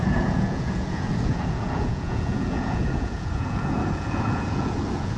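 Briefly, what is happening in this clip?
Wind buffeting the camera microphone: a steady low rumble, with faint thin tones above it.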